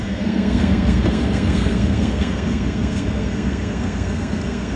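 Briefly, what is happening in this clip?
A 2022 Ford F-150 Lightning electric pickup on the move, heard from inside the cab: a steady low rumble of road and tyre noise with no engine running.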